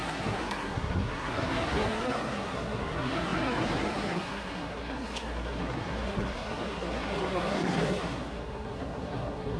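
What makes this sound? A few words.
sea waves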